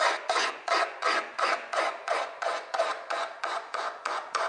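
A hand file rasping across the edge of a small metal varnish scraper in quick, even strokes, about three a second. It is sharpening the edge at about 45 degrees to raise a burr.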